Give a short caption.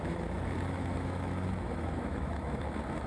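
Engine of a Chevrolet Monte Carlo factory stock dirt-track race car, heard loud from inside the car under racing. Its pitch rises and falls repeatedly as the driver gets on and off the throttle.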